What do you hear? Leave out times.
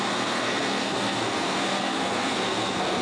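6V53 Detroit Diesel two-stroke V6 in a 1972 Dodge AT4-760 prime mover, running steadily under way, heard from inside the cab with road noise.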